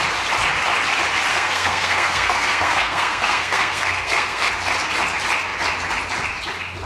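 Audience applauding, easing off slightly near the end.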